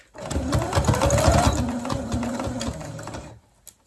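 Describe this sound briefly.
Electric household sewing machine stitching Velcro onto cotton fabric.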